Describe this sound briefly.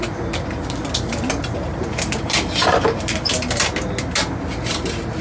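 Packing tape being pulled from the roll and pressed onto fabric: short sharp rips and crackles.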